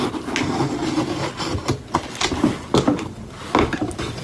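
Knife blade cutting through a cardboard box: a faint scratchy scraping for the first two seconds or so, then a few sharp clicks and taps as the cardboard is worked.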